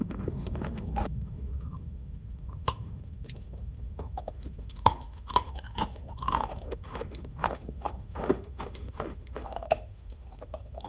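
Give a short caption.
Close-up crunching bites and chewing of a slab of paste-coated edible clay.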